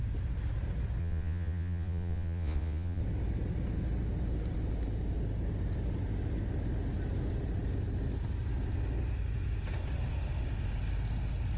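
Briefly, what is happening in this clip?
Harley-Davidson Road Glide's V-twin engine running steadily while riding downhill, mixed with a steady rush of wind noise.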